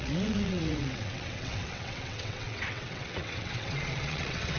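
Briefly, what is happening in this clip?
Motor vehicle engine noise from road traffic.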